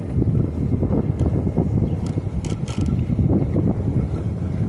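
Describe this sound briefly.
Wind buffeting the microphone and tyre rumble on asphalt from a Lectric e-bike being ridden steadily, with scattered light clicks and rattles.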